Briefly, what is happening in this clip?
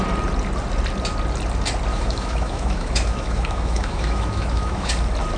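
Steady outdoor background noise: a low rumble under a hiss.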